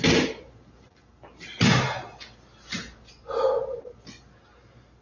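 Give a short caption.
Hard, forceful exhales and effort grunts from two people doing push-ups on a floor mat, coming in about seven sharp bursts at uneven intervals.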